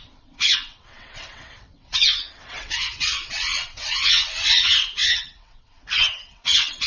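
Blue-headed parrot giving harsh squawks: a few single calls, then a fast run of calls through the middle, then several more near the end.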